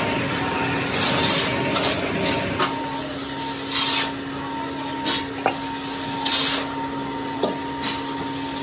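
A steady machine hum with repeated short bursts of hiss, and a couple of sharp metal clinks as an iron pattern plate and mould flasks are handled, the loudest about five and a half seconds in.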